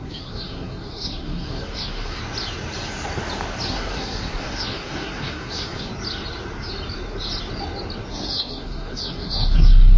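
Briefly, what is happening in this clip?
Small birds chirping continuously, many short quick calls overlapping.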